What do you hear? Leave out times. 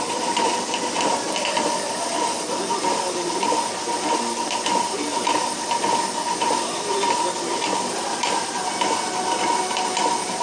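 Steady hiss of live steam from the small model boiler and Stuart No. 4 steam engine, with a thin steady whistle-like tone and scattered faint ticks.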